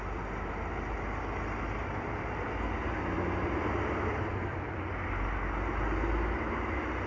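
Diesel engine of a Western Star heavy tow truck running under load as it pulls away towing a box truck: a steady low rumble that grows a little louder about three seconds in and again near the end.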